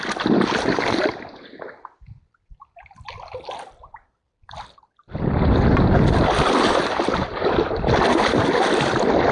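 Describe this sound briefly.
Shallow stream water splashing and sloshing as a person in waders wades and works a hand net against the bank, the usual way of driving fish into a jokdae.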